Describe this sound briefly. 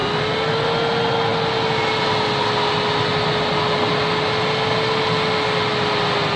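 Rushing airflow over a Pilatus B4 glider's cockpit in flight, with a steady whistle that drifts gently up and down in pitch.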